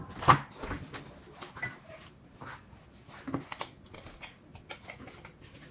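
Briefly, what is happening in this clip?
Electric screwdriver driving screws in a few short bursts.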